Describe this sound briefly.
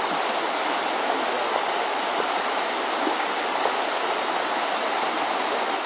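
Shallow rocky river flowing: a steady rush of water over stones.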